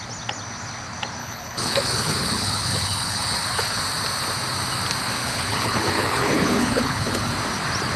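Hand pump on a gear-oil bottle being worked, pushing 80W-90 gear lube up into an outboard's lower unit from the bottom drain, its strokes heard only as a few faint ticks. About one and a half seconds in, a steady broad background noise comes in suddenly and swells slightly.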